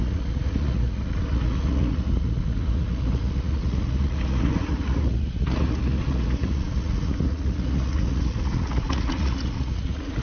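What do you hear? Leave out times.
Steady wind buffeting on a chest-mounted GoPro Session 5's microphone, with a loud low rumble from a mountain bike rolling quickly downhill over a dirt trail.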